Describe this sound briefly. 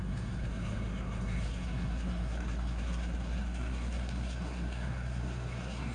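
Fendt 308 LSA tractor's four-cylinder diesel engine running steadily under load while pulling a meadow harrow, heard from inside the cab.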